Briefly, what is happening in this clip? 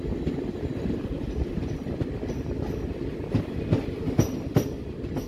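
Passenger train running along the track: a steady low rumble of wheels on rails with scattered sharp clicks and clacks, heard from beside the moving coach.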